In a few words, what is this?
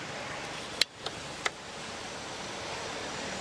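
ambient noise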